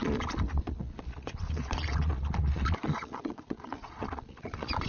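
Handling noise from a thick rubber-jacketed cable being coiled and pulled through the hands: rustling, scuffing and light clicks as it slides and knocks against the roof. A low rumble runs until about two and a half seconds in.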